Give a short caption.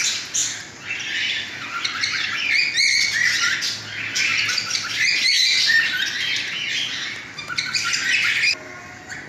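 Cockatiels calling: raspy squawks and chirps come thick and nearly nonstop for the first two-thirds.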